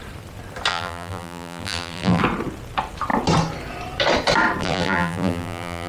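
Light, irregular metallic clicks and clinks of a hand tool on the screws and metal exhaust parts of a Honda EU2200i generator as the spark arrestor is refitted. The clicks come a few at a time at first, then bunch up over a second or so past the middle.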